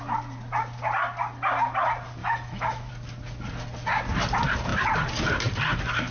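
Shetland sheepdogs (shelties) barking in a rapid string of short, sharp barks, about two or three a second, coming thicker in the second half.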